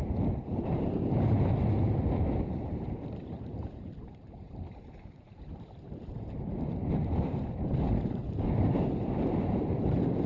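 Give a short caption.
Strong gusting wind buffeting the GoPro's microphone in a loud, low rumble that swells and eases, over choppy river waves slapping and splashing against a plastic kayak's hull.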